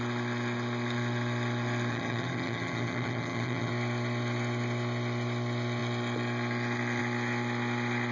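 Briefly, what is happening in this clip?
Steady electric hum of a reef aquarium's water pumps running, with a faint hiss over it.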